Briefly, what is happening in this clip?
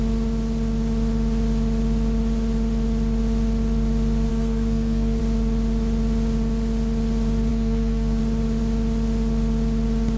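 Steady electrical hum, a low tone with several higher overtones, over a constant hiss; it does not change at all.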